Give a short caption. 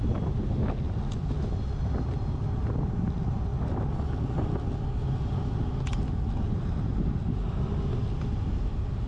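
Steady wind rumble on the microphone of a camera riding along on a bicycle, over the noise of city street traffic, with a few sharp clicks and knocks scattered through.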